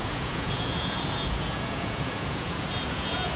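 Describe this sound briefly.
Dense, slow-moving city traffic on a wet road, a steady mix of engines and tyre noise from cars, auto rickshaws and scooters.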